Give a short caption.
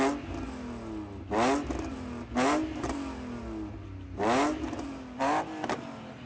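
BMW E46 with a Supersprint sport exhaust being revved from idle: each throttle blip rises in pitch and falls back.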